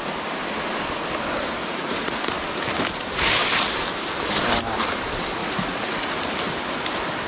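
Steady rush of a nearby creek, with the crunch and brush of footsteps through dry leaves and undergrowth; a louder rustle of leaves and branches about three seconds in.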